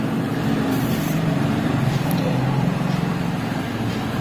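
Steady low background rumble with a hiss over it, swelling slightly in the middle and easing near the end.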